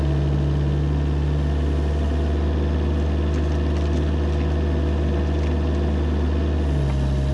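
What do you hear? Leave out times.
Mini excavator engine running steadily.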